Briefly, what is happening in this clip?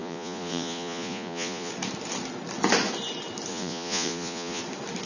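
Ice cream bar wrappers being cut open with scissors and pulled off by hand: crinkling wrapper noise with many scattered clicks and knocks as sticks, scissors and bowls touch the tabletop.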